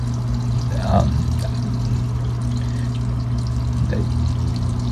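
Fluval FX5 canister filter running on an aquarium: a low, steady hum with water trickling and pouring.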